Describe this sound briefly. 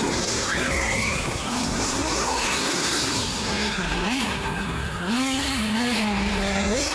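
Electric RC cars' brushless motors whining, the pitch sliding up and down again and again as they accelerate and brake, with bursts of tyres scrabbling on gravel.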